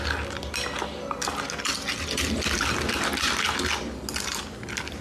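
A spoon stirring and scraping dog food mixed with raw egg around a ceramic bowl: irregular clicks of the spoon against the bowl, with a rougher scraping stretch about halfway through.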